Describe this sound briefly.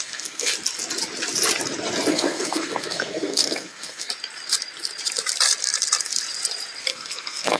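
Muscovy ducks foraging at close range: scattered light clicks and taps of pecking and shuffling on gravel.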